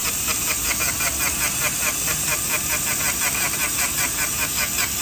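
Low-speed dental handpiece spinning a pink rubber polishing wheel, used to polish a composite front-tooth restoration. It makes a steady hiss with a rapid, even ticking of about five a second.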